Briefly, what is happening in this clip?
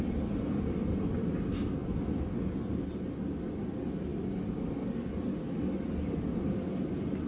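Homemade propane forge running: the burner gives a steady low rush of flame.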